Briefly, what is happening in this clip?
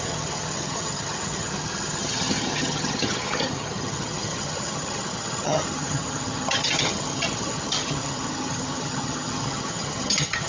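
Metal spoon scraping and clinking on a ceramic plate as diced corn is tipped into a Lamp Cook automatic stirring pot, over a steady hiss of the corn cooking while the pot's paddle stirs it. Scattered clinks and clacks follow.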